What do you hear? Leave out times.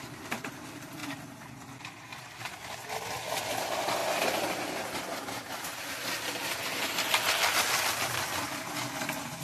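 Lego Power Functions train motor converted to run on 9V track, with metal O-gauge wheels, running along the rails pulling two carriages.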